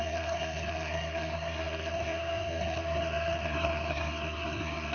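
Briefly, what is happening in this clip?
Motorcycle engine running under way.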